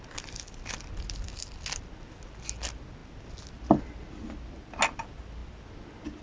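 Foam-bead flossy clay squeezed and pulled apart by hand, giving faint quick crackles and crunches, with two sharper clicks about halfway through.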